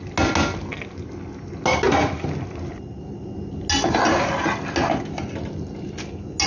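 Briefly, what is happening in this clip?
Masala sizzling in an aluminium pot, with a spoon stirring and scraping against the pot in several bursts of clinks and scrapes.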